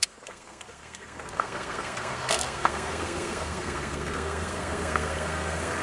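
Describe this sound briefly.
2011 Toyota Camry heard from inside the cabin while being driven.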